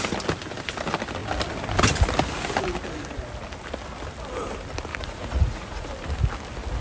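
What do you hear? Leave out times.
Steady rain falling, with a few scattered knocks.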